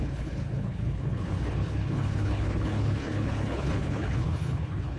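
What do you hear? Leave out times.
A steady low mechanical rumble, like an engine running.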